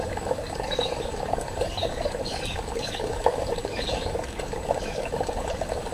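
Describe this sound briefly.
Water pouring into a small garden pond: a steady splashing patter where the falling stream hits the surface.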